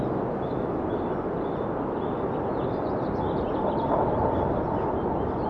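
Open-air countryside ambience: a steady hiss of background noise with small birds chirping again and again.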